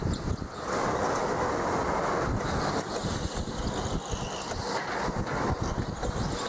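Onboard noise from an electric go-kart at speed: steady rushing wind on a helmet-mounted camera microphone together with tyre rumble on concrete, and no engine note.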